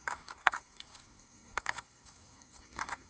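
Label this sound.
broken jar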